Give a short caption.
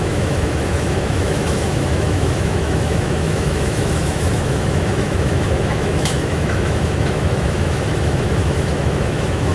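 Steel spatula and scraper clicking and scraping on a teppanyaki griddle as egg fried rice is chopped and turned, over a steady low rumble.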